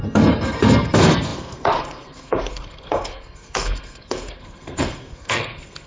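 Footsteps walking off: about a dozen steady steps at an even walking pace, loudest at first and fading as they move away.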